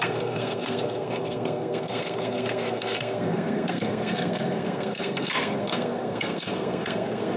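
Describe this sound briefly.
Glass plates and a steel dish being handled, giving scattered light clinks and taps over a steady hum.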